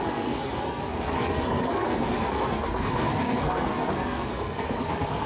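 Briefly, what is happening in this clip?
Coaches of an express passenger train passing at speed close to the track, a steady rush of wheel and air noise with the clickety-clack of wheels over rail joints.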